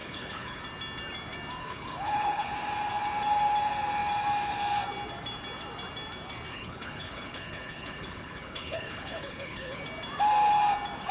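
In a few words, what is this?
train whistle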